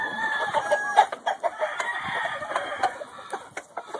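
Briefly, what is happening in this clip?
Chickens in a pen: a rooster crowing several times, with hens clucking between the crows.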